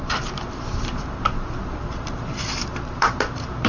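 A few faint clicks and light taps, with two sharper ticks a little after three seconds in and another pair just before the end.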